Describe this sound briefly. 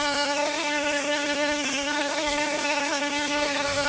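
Radio-controlled helicopter's engine running at flight speed.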